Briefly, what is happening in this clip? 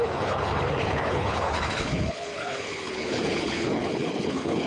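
Mine-train roller coaster running along its track at speed, a loud steady rattling clatter of the cars.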